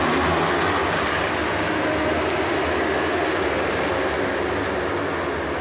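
A pack of Supersport 300 racing motorcycles accelerating away together from a race start, many small engines running at high revs at once in a dense, loud mix that fades slightly as the field pulls away.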